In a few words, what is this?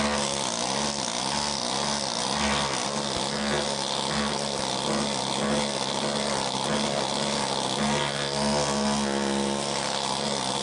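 needle scaler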